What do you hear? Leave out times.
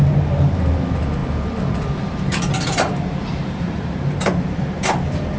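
Electric tram running along street track, heard from the driver's cab: a steady low hum with rolling noise.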